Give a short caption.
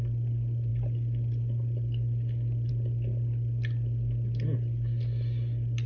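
A person chewing a soft, cream-filled, cinnamon-coated marshmallow with the mouth closed: faint, scattered wet mouth clicks over a steady low hum.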